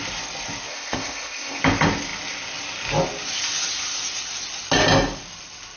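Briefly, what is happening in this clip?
Oats sizzling in a frying pan on a gas burner while a wooden spoon stirs and knocks against the pan.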